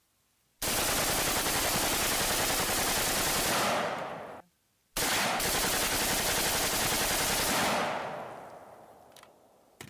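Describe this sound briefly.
AKS-74U carbine (5.45×39 mm) firing full auto. First comes a quieter, muffled stretch of continuous fire.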